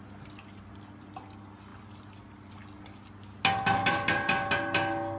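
Soup being stirred in a large stainless-steel stockpot with a wooden spoon, over a steady low hum. About three seconds in, the wooden spoon is knocked rapidly against the pot, about eight quick knocks in a second and a half, and the steel pot rings after them.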